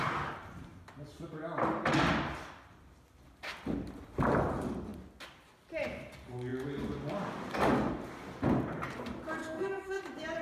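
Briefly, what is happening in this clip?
Wooden boards and clamps knocked and set down on a wooden workbench while an aluminum sheet is bent, giving a string of separate thumps and bangs.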